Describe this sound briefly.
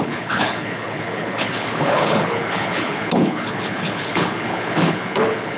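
Knife blade striking a thick round wooden chopping block in sharp, irregular knocks, about a dozen, as a monkfish is cut up and gutted. A steady background hiss and a faint high tone sit underneath.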